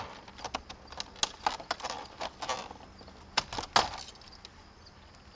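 Garage-door keypad being prised off vinyl siding with a flat pry bar: a quick run of sharp clicks, knocks and cracks for about four seconds, then it goes quieter.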